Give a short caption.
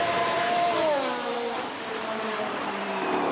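Ferrari SF71H Formula 1 car's 1.6-litre V6 turbo hybrid engine (Ferrari 062 EVO) running hard on circuit, its pitch repeatedly climbing and dropping through gear changes.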